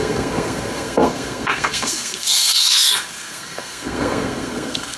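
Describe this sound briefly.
Handling noise.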